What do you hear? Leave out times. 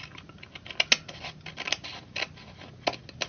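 Small craft scissors faintly snipping through the edge of a thin paper doily, with paper handling between the cuts.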